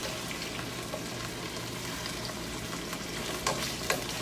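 Boneless chicken thighs sizzling steadily as they sear in butter and olive oil in a skillet, with two light clicks of a utensil against the pan near the end.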